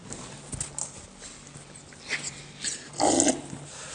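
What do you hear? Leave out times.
A quiet room with a faint low hum.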